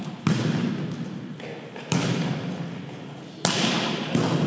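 Volleyball being struck back and forth in a rally: four sharp slaps of the ball, each ringing on in the echo of a large gym.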